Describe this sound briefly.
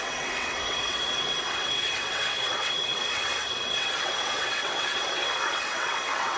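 A small stiff-bristled brush scrubbing greasy metal around a car's engine mount: scratchy back-and-forth strokes with light clicks of bristles and brush against metal.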